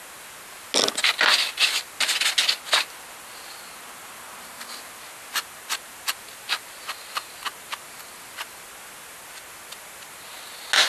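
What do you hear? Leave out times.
Small taps and clicks of a hand and paintbrush working over a card collagraph plate coated with PVA-glued sawdust.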